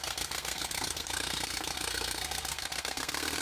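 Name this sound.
tractor engine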